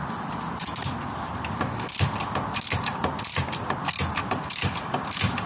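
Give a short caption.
Socket ratchet wrench clicking as it is worked back and forth undoing a bolt: a few stray clicks.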